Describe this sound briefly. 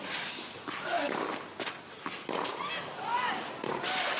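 Tennis rally on clay.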